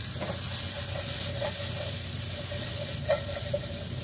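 Mushrooms, red cabbage and onions sizzling steadily in bacon fat in a frying pan on high heat, stirred with a rubber spatula that knocks against the pan a few times.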